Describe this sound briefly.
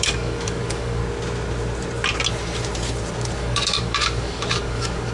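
Scattered sharp metallic clicks and taps as small parts, bolts and a screwdriver are handled on a Saiga 12 shotgun during assembly.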